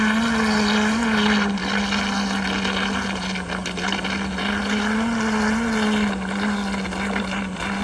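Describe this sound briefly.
Remote-controlled fishing boat's electric motor running with a steady whine as it tows a fishing net out across the water, its pitch rising and dipping briefly several times.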